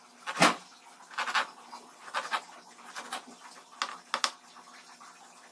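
Kitchen knife chopping tomato on a plastic cutting board: a string of short, irregular knocks as the blade meets the board, the loudest less than a second in.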